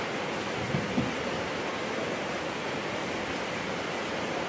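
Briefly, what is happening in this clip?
Steady hiss of light drizzling rain.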